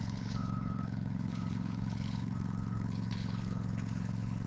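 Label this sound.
heavy equipment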